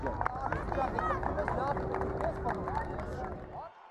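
Overlapping shouts and calls of young footballers, many high-pitched voices at once, over low wind rumble on the microphone. It all cuts off abruptly just before the end.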